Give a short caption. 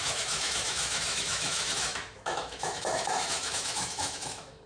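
A raw carrot being grated on a flat metal hand grater in a stainless-steel bowl: quick, continuous rasping strokes with metal scraping and the odd clink on the bowl.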